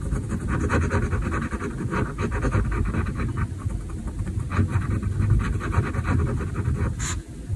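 Micron PN pen nib scratching faintly on a paper tile in a run of short drawing strokes, with one brief click near the end.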